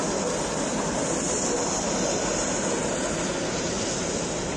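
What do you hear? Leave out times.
Two Soviet P36 steam locomotives running coupled without a train, passing by.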